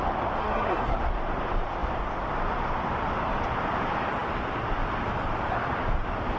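Steady outdoor roar of airport and road traffic noise, with no distinct events standing out.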